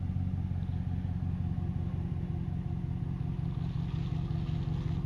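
Pickup truck engine running steadily at low revs, a low even hum.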